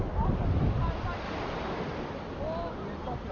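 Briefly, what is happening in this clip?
Surf washing onto a beach, with wind buffeting the microphone in gusts that give a shifting low rumble.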